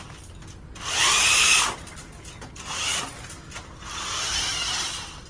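Electric drive motors of a VEX V5 competition robot whining in several short spurts as the robot is driven in stops and starts, the longest and loudest about a second in.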